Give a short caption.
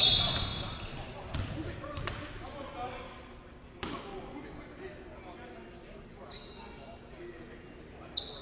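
Echoing gym sound of a basketball game: a ball bouncing on the hardwood, brief sneaker squeaks and the voices of players and spectators.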